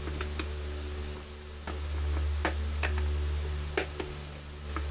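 Hard plastic parts of a toy kitchen set clicking and knocking as a piece is fitted onto its cabinet front: several sharp clicks at uneven intervals, the loudest about halfway and about four seconds in. A steady low hum runs underneath.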